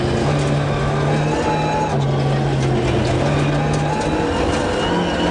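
Rally car engine heard from inside the cabin, running at speed with its pitch shifting up and down several times as the driver works the throttle and gears, with scattered sharp clicks.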